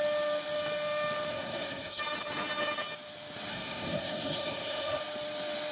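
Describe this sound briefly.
CNC router spindle carving a wooden door panel.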